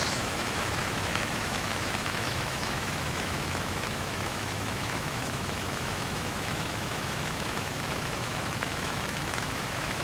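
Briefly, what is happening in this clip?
Heavy downpour of rain falling steadily, an even, unbroken hiss of drops.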